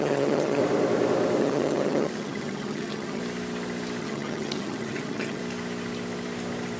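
A kitten purring close to the microphone, a dense rumble that cuts off abruptly about two seconds in. A quieter steady hum and a few faint clicks follow.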